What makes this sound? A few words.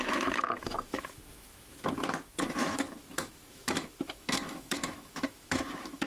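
screwdriver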